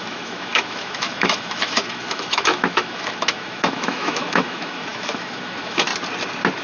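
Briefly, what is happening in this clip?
Irregular small clicks and taps of metal brackets and wire connectors being handled inside an open laser projector's sheet-metal chassis.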